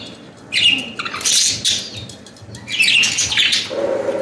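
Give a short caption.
Pet budgerigars chirping and chattering: quick, sharp high chirps that come in irregular runs, with a lower warbling note underneath at times.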